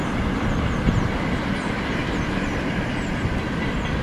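Steady low rumble of a train running along a nearby railway line, with faint short high chirps over it.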